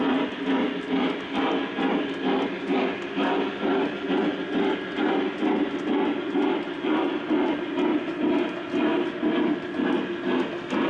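O-gauge model freight train running along the track, a steady sound that pulses evenly about twice a second.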